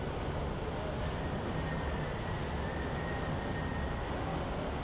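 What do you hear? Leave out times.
Steady, loud rumble of heavy machinery running.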